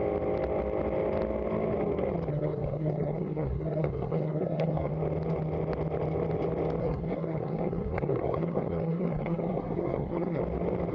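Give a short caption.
Rally car engine heard from inside the cabin at speed on a snowy stage.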